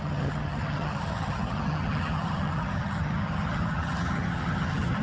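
Diesel engine of a JCB 419S wheeled loader running as it carries a stack of straw bales on its bale spike. A steady hum joins about one and a half seconds in, and the engine gets louder near the end.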